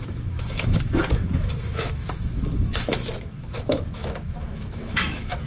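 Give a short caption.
Thin clear plastic bottles being handled and fitted together by hand, with irregular crackles and clicks of the plastic.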